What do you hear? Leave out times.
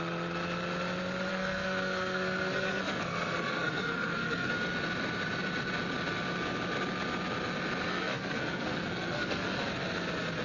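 Inline-four sport motorcycle engine pulling along at road speed.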